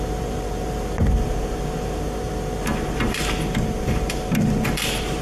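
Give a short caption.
A puppy jumping up against a glass door.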